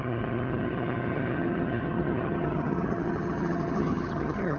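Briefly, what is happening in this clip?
Dirt bike engine being ridden hard: its pitch climbs and drops back over and over as the throttle is opened and shut.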